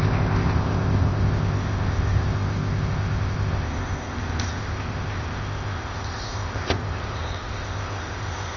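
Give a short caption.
Cummins 5.9 24-valve inline-six turbo diesel idling steadily, run to check a newly fitted fan clutch, with a few sharp clicks.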